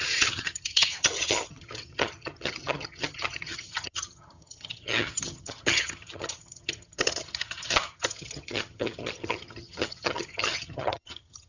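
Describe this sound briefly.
Close-miked eating of fried chicken smothered in cheese sauce: bites into the crispy coating and chewing, a dense run of crunches and mouth clicks that breaks off abruptly a few times.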